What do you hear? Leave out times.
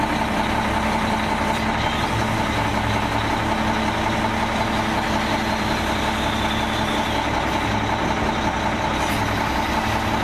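Mack E7 12-litre straight-six turbo diesel of a Mack MR690S refuse truck running steadily, with a steady high tone sounding along with it.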